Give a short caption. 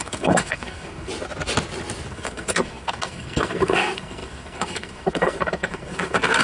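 Screwdriver working screws out of the plastic base of an Olympia adding machine, with scraping, rapid scratchy clicking and knocks as the case is handled.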